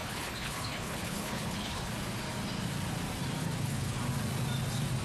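Low, steady rumble of motor-vehicle traffic on the street, growing louder in the second half as a vehicle nears or idles close by.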